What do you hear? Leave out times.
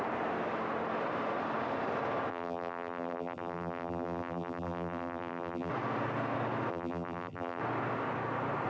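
EMD diesel locomotive engines working a freight train.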